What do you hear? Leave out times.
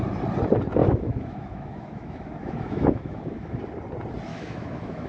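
Road noise from heavy trucks, with wind on the microphone.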